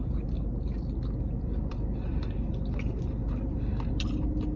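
Close-up chewing of a bite of fried chicken tender, with scattered soft mouth clicks over a steady low hum in a car cabin. A faint steady tone comes in about four seconds in.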